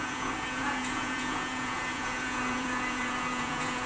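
A machine or engine running steadily with a constant hum, with two faint ticks about a second in and near the end.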